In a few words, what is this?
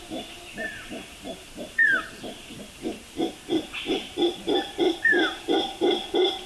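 howler monkey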